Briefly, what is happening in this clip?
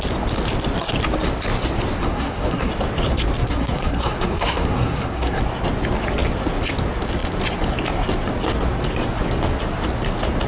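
Close-miked eating of instant noodles in hot soup: chewing and slurping with wet mouth sounds and many short sharp clicks scattered throughout.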